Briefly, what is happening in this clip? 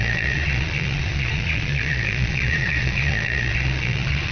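Outdoor woodland ambience: a high, thin chirping repeated in quick runs of several notes, over a steady low rumble.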